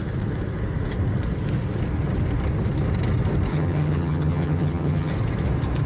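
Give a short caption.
Car driving on a rural road, heard from inside the cabin.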